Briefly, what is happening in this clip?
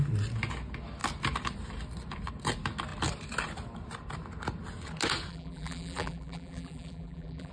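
Plastic blister pack and its card backing crackling and tearing as they are peeled apart by hand, in irregular crackles, rustles and sharp clicks.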